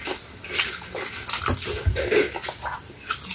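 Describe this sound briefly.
Close-up chewing and biting of rice and raw vegetables such as lettuce eaten by hand, with many short, irregular crisp crunches and mouth sounds.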